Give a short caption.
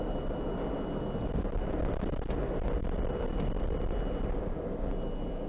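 R32 subway car running at speed through a subway tunnel: a loud, steady rumble of wheels on the rails with a thin high whine over it.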